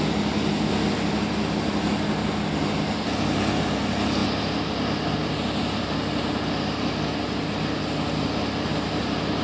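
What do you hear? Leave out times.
Waste-tire recycling line running.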